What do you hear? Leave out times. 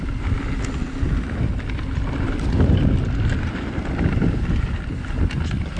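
Wind buffeting the microphone over a mountain bike rolling fast along a dirt and rock trail, the tyres crunching on the ground, with scattered clicks and knocks from the bike over rough ground.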